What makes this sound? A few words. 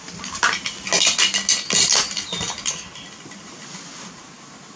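plastic toys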